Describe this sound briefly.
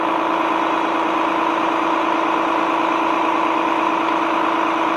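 Volvo FM high-reach fire truck's diesel engine running steadily to drive the aerial boom's hydraulics while the platform is raised. The pitch and level stay even throughout.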